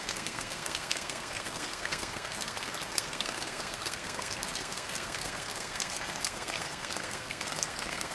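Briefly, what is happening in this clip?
Steady rain sound.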